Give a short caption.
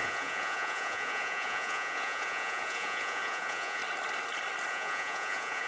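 Concert audience applauding after a moment of silence.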